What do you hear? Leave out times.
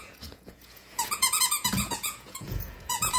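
Squeaky dog toy squeaked in two quick runs of rapid squeaks as a puppy chomps on it.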